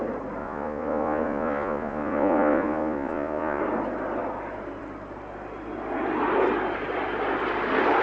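A de Havilland Sea Vixen's twin Rolls-Royce Avon turbojets in a flying display, a steady jet roar. It eases a little in the middle, then swells and brightens as the jet closes in near the end.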